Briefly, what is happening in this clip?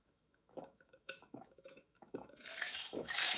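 Close-miked eating at a table: chewing.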